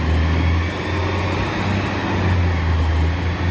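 Side-loader garbage truck's engine running with a steady low rumble as the truck drives.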